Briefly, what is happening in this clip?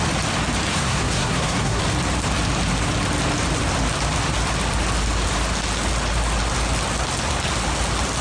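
Heavy rain pouring down in a steady hiss onto wet brick paving.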